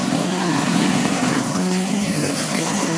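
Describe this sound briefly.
BMW M4's twin-turbo straight-six accelerating as the car drives up, the engine note climbing.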